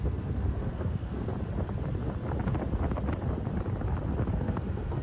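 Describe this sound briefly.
Boat engine running steadily under heavy wind noise on the microphone.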